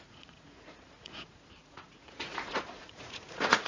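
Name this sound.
footsteps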